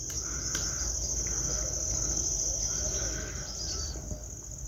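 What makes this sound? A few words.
cricket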